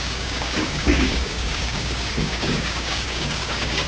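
Chalkboard eraser wiping the board in repeated dry scrubbing strokes as the writing is cleared off, over a low steady hum.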